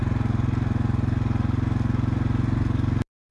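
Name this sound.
engine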